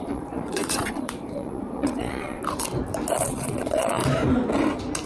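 Close-up chewing of crispy puffed pork rinds: irregular crunches and wet mouth sounds, the loudest bites about three and three and a half seconds in.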